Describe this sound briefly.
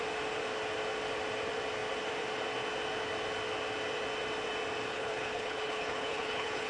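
Fuji Semi-PRO 2 HVLP spray system's two-stage turbine running steadily, a whine with a rush of air.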